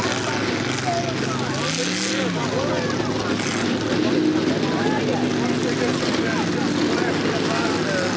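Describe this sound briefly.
A big mud-bog truck engine revs up and down as the truck churns through the mud pit, over steady crowd chatter.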